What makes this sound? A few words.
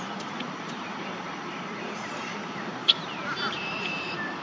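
birds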